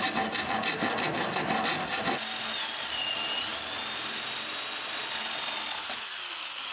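A screwdriver tip grinding into laminated particle board in fast, rhythmic scraping strokes. About two seconds in, a cordless power drill starts and runs steadily with a thin whine as it bores a hole through the board.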